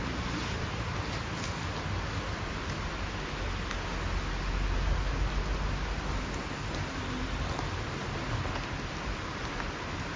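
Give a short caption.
Steady outdoor background hiss.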